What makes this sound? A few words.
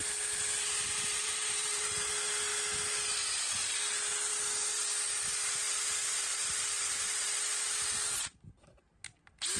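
cordless drill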